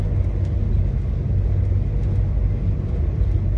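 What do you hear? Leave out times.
Steady low rumble of a VIA Rail passenger train rolling along at an even speed, with faint light clicks now and then.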